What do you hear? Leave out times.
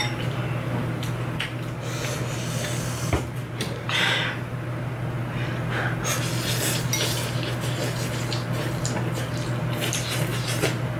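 Metal forks clinking and scraping against ceramic bowls as two people eat noodles, with many short clicks over a low steady hum.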